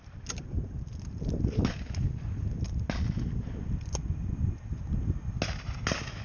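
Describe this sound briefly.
Shotgun shots on a driven pheasant shoot: many sharp reports at irregular intervals, some close and loud, others fainter and further off, over a low rumble.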